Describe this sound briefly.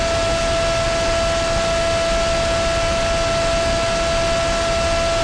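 Onboard recording of a small brushless motor and propeller (Emax RS2205) on an FPV flying wing in flight.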